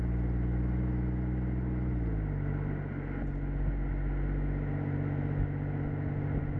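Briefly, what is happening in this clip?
Exhaust of an Alfa Romeo Giulia Quadrifoglio's twin-turbo V6, heard from behind the car while it drives on a motorway.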